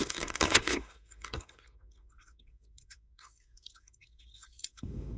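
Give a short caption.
Glossy slime squeezed from plastic piping bags and squished by hand: bursts of sticky crackling and clicking, with three short low squelches.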